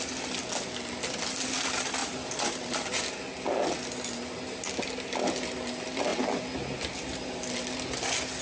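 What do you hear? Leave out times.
Shark upright vacuum cleaner running over carpet, sucking up scattered grit, glitter and small crumbly bits that rattle and crackle up through the head and hose. The motor's steady hum runs under the uneven clatter of debris, which swells and thins as the head passes over thicker and thinner patches.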